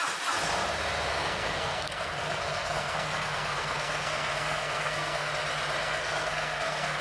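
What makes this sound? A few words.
motorcycle engine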